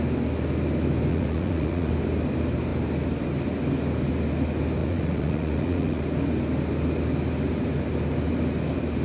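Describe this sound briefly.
A steady, even low hum and rumble of background noise with no distinct events.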